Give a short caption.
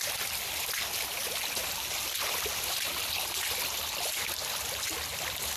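Shallow muddy floodwater flowing fast across a grassy yard: a steady wash of running water with many short sharp ticks and splashes scattered through it.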